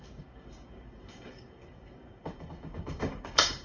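Knife chopping a cucumber on a wooden cutting board. A few faint taps, then a quick run of sharp chops starting about two and a half seconds in, loudest near the end.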